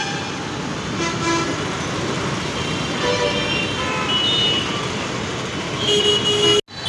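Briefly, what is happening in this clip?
City street traffic.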